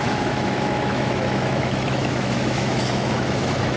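A boat's engine running steadily, heard from on board as a low drone under a constant hiss.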